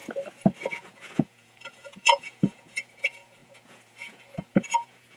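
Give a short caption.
Irregular light knocks, clicks and rubbing from handling a band saw wheel while a rubber tire is stretched onto its metal rim.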